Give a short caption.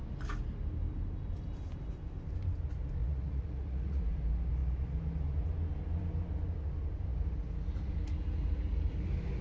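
Steady low rumble of street traffic, with faint engine tones rising and falling over it.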